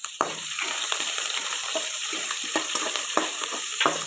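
Chopped green chillies sizzling in hot oil with mustard seeds, cumin and curry leaves in an aluminium kadai: the tempering for chitranna. A metal spatula stirs them, scraping and knocking on the pan a few times. The sizzle grows louder about half a second in.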